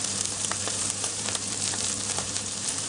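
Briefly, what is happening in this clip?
Steak searing in olive oil in a cast-iron skillet.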